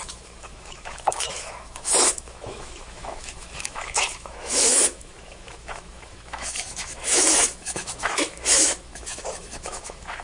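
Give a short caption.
A person eating stir-fried ramen noodles.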